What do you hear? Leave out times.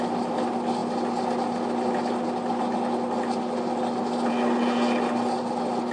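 Central Machinery 12-speed drill press running steadily with an end mill cutting into soft aluminum channel: a constant motor hum under the rough noise of the cut. The bit wobbles as it cuts, which makes the hole oversized.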